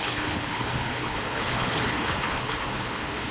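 Pork, potato and pepper skewers sizzling steadily on the grate of an electric steak grill at full power, over the rushing of an electric fan and a faint low hum. A light click near the end.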